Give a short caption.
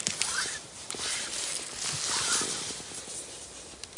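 Irregular rustling and snapping of grass, moss, pine needles and dry leaves as a hand works through the forest floor picking mushrooms, with footsteps.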